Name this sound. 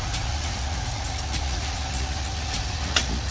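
concrete pump truck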